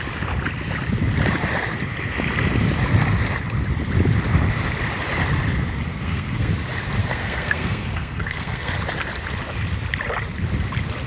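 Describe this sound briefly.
Wind buffeting the microphone over water sloshing and splashing around someone wading waist-deep through choppy shallow sea water.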